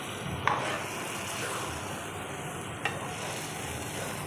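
Chicken, black-eyed peas and masala sizzling in a steel pot as a metal ladle stirs them, with two sharp knocks of the ladle against the pot, under a second in and again about three seconds in.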